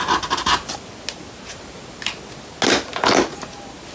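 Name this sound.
marker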